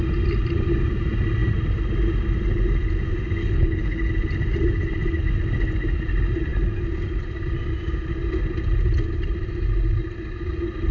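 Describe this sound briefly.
Motorcycle engine running at a steady, unchanging pitch over a heavy low rumble from riding on a rough dirt road.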